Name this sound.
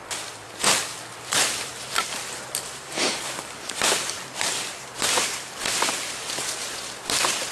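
wood cutting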